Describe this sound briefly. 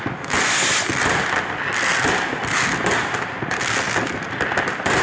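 Fireworks and firecrackers going off without pause: a dense crackle of many overlapping bangs and pops.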